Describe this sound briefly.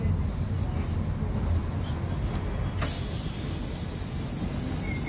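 City bus engine and road noise heard inside the cabin, a steady low rumble.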